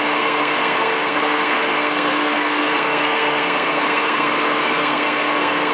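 Steady mechanical hum with a hiss, a running motor or fan, holding an even pitch and level.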